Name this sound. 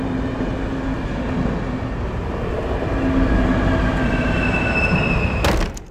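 train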